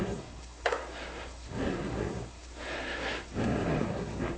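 A person breathing in slow, regular breaths close to the microphone, about three breaths, with a light click about a second in.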